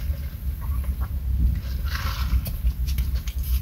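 Soft mouth sounds of sipping a bubble drink through a straw and chewing its popping boba, with a few faint clicks and a low steady rumble inside the car.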